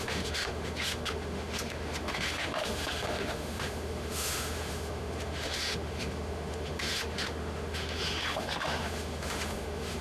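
Pages of a pearl cardstock paper pad being turned by hand: scattered paper rustles and light taps as each sheet is lifted and laid flat.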